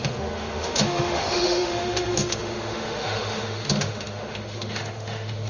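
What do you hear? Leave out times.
Irregular clicks and light metallic knocks of a wrench and plastic-and-metal fittings being worked by hand, tightening an RO filter's feed-water valve onto the cold-water outlet, over a low steady hum.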